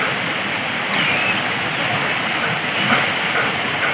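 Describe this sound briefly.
A dog panting steadily in its wire cage, a continuous breathy hiss with faint scattered ticks.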